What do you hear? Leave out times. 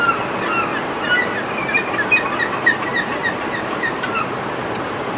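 Steady outdoor ambience of wind and harbour water.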